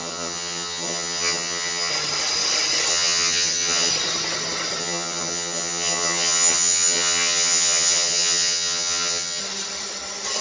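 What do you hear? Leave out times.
Amtrak Northeast Regional's Amfleet passenger coaches rolling past at speed: a steady rush of wheels on rail with high-pitched wheel squeal and a low hum.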